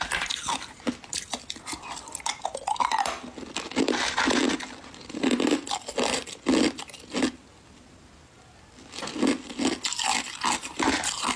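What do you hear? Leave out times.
Hard crushed ice being bitten and chewed, crunching in clusters of sharp strokes.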